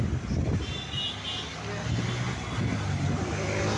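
Motor scooter engine running with a steady low hum and rumble while riding in street traffic. A brief high-pitched tone sounds about a second in.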